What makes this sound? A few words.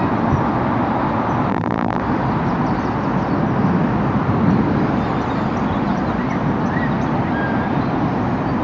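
ambient noise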